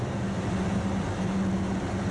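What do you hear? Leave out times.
GAZ Sadko truck's engine running steadily, heard from inside the cab.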